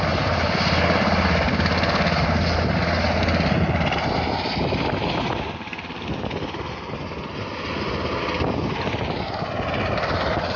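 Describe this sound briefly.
Search-and-rescue helicopter's turbines and rotor running steadily while it sits on the ground, its loudness dipping briefly a few times.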